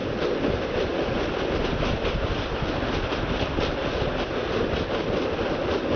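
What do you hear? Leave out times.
Plastic pulk sled sliding over snow as a dog pulls it: a steady scraping rumble with dense rattling and small knocks from the hull and its load. It starts abruptly.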